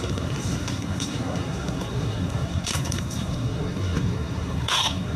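An Asian bullfrog eating and shifting on a concrete floor: a few short crackles and clicks, the loudest about three seconds in and another burst about five seconds in, over a steady low rumble.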